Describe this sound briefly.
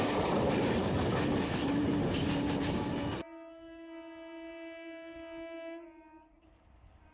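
Indian Railways EMU local train sounding its air horn as it approaches.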